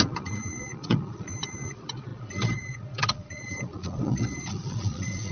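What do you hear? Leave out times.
A Honda car's engine idling, heard from inside the cabin.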